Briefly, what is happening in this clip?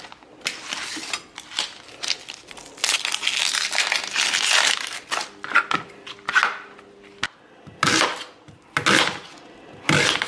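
An onion being cut and peeled by hand on a plastic cutting board: knife strokes through the onion onto the board, and the dry papery skin crackling and tearing as it is pulled off.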